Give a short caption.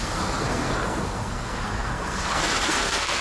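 Small waves washing onto a sandy shore.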